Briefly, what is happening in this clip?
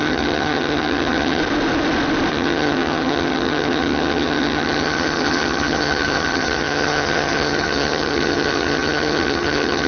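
RC model plane's motor and rushing air heard through its onboard FPV camera microphone: a steady drone with a constant tone, and a higher whine that shifts pitch in small steps as the throttle changes.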